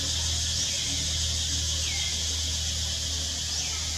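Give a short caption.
Steady high-pitched insect chorus.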